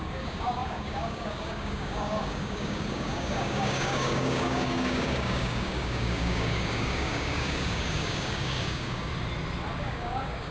蔡家沙茶羊肉, Datong Dist., Taipei City - Outside the restaurant
Outside the restaurant, Traffic sound, Wash the dishes